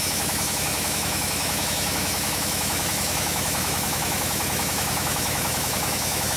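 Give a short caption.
Large sawmill log band saw running, a loud steady mechanical noise.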